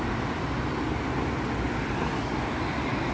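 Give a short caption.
An Istanbul M1 metro train running along the track, its steady wheel-and-rail noise growing a little louder as it comes close, mixed with the noise of heavy road traffic beside the line.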